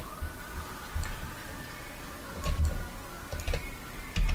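A few faint computer mouse clicks at uneven intervals, over quiet room tone.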